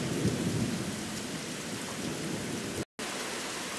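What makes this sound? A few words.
thunder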